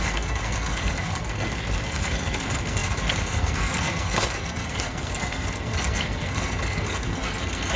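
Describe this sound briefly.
Empty wire shopping cart being pushed across an asphalt parking lot: a steady low rumble from the wheels rolling, with light metallic rattles and clicks from the basket.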